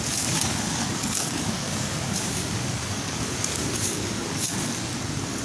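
Footsteps crunching and rustling through dry leaf litter and undergrowth on a steep forest trail, a crackle every second or so, the loudest one near the end, over a steady rushing noise.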